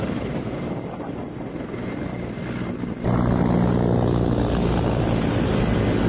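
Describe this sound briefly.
Several Russian military helicopters, Mi-24 and Mi-28 attack helicopters among them, with rotor blades and turbine engines running as they taxi, lift off and fly past. The sound is steady but changes abruptly in level and character several times, cut from one shot to the next.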